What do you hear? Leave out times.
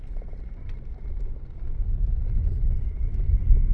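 A 1/10-scale Vanquish Phoenix RC rock crawler, driven by a Hobbywing Fusion Pro 2300kv brushless motor, crawls over rocks with a faint, steady high motor whine.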